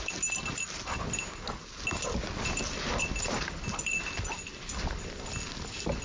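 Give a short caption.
A dog's collar jingling in short, irregular rings as the dogs run, over crackling of twigs and brush underfoot.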